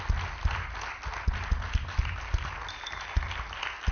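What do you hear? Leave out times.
Audience applauding: a dense patter of many hands clapping, with scattered low thumps under it.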